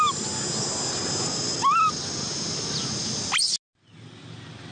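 Baby macaque crying in short whimpering calls, each rising then falling in pitch: one at the start and one about two seconds in, then a quick upward squeal, followed by a brief silence and a quieter background.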